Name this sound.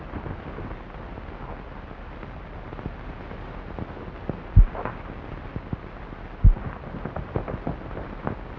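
gunshot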